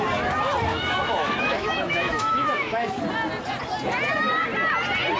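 Many high voices shouting and calling over one another at a soccer match, with no clear words: players and spectators yelling during open play.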